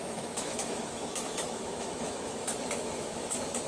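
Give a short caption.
Moving MEMU electric train heard from its open side, wheels clacking over rail joints in irregular clusters over a steady rolling rumble.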